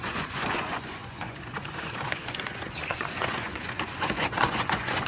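Brown paper bag crinkling as a hand handles it: a steady run of small crackles and clicks.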